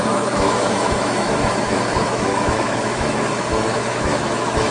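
Washing machine running: a steady mechanical hum and churn with regular low thumps, about three a second, as the drum turns.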